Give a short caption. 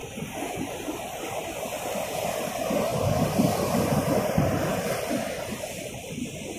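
Ocean surf breaking and washing on a beach.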